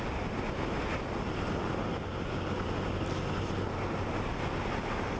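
Honda CB300 motorcycle riding at a steady speed: wind rushing over the microphone, with the single-cylinder engine's steady low hum underneath.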